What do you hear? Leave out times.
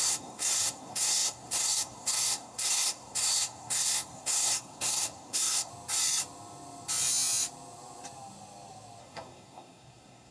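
Small electric grinder sharpening a hand saw's teeth one at a time.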